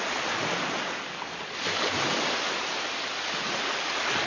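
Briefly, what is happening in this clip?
Sea waves breaking and washing onto a sandy beach.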